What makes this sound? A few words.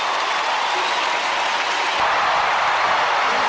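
crowd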